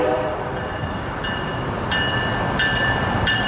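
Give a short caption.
Diesel freight locomotive sounding its air horn as it approaches.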